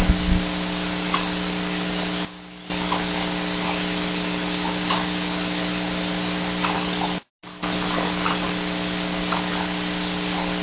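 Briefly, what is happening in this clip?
Steady electrical hum of several fixed tones in a nest camera's audio feed, with faint scattered ticks.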